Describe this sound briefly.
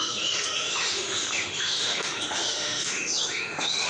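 Outdoor birds chirping and calling steadily.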